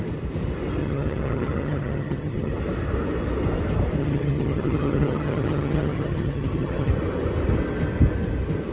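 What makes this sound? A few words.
train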